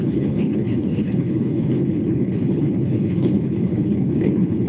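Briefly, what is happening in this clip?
Jet airliner cabin noise during the descent to land: the engines and the air rushing past the fuselage make a steady, low, unchanging drone.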